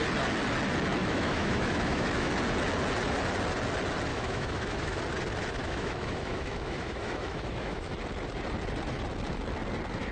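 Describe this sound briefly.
Falcon 9's nine Merlin 1D first-stage engines igniting and lifting off: a loud, steady rushing noise that comes in suddenly at ignition.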